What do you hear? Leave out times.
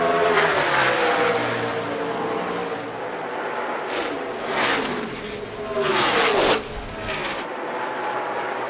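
A pack of NASCAR Cup stock cars running at full speed in the draft: a steady V8 engine drone that slowly grows louder.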